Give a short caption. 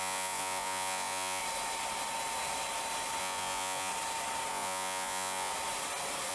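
Spray-tan equipment blowing air steadily: the turbine of a hose-fed spray gun and a handheld drying blower make a constant rushing noise with a faint steady whine.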